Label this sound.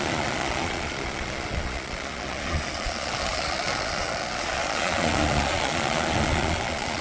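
ocean waves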